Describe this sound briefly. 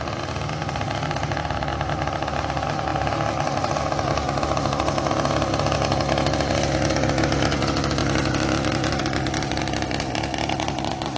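The small 49cc gas engine of a converted Razor MX350 minibike running under way, its pitch rising and falling several times as the throttle is opened and eased off.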